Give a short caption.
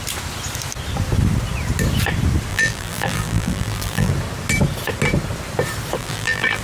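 Kitchen knife cutting on a thick round wooden chopping block: scattered, irregular knocks as peeled potatoes are cut into chunks.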